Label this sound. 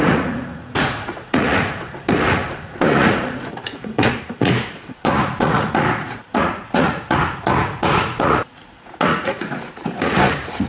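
hammer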